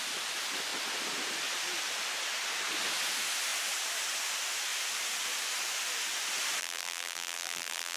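Water of a cascade waterfall pouring over stepped rock ledges close by: a steady, even rushing.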